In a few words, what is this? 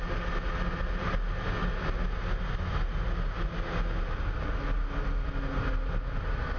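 snowmobile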